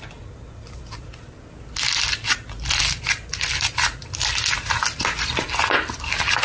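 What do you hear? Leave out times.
Slime being squished, stretched and mixed by hand, giving sticky clicks and crackling pops.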